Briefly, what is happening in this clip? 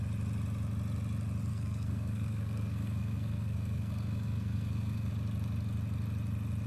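Yak-52's nine-cylinder radial engine idling steadily with its propeller turning.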